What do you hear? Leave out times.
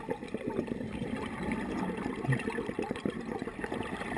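Scuba regulator exhaust bubbles heard underwater through a camera housing.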